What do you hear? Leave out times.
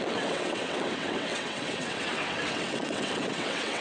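Freight cars of a passing train rolling by: a steady rumble with wheels clicking over the rail joints as tank cars and covered hoppers go past.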